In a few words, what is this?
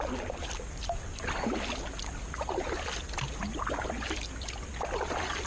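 kayak paddle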